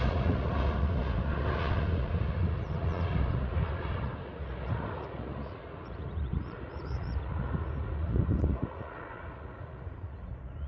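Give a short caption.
Twin-engine widebody jetliner taking off at full thrust.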